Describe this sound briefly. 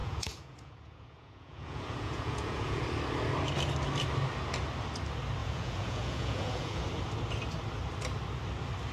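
Steady low rumble of background machinery or traffic.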